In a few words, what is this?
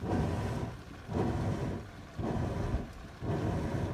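buttermilk sloshing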